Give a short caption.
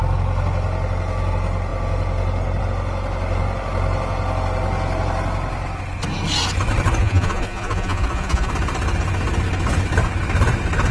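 Diesel engine of a JCB 3DX backhoe loader running as the machine moves across the dirt.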